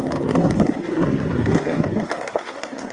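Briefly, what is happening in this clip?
Outdoor town street ambience: a steady mix of traffic noise and general activity, with a low rumble that swells and fades a few times.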